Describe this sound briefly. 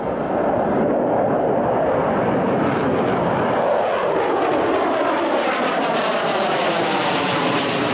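B-2A Spirit stealth bomber's four General Electric F118 turbofan engines in a flyby.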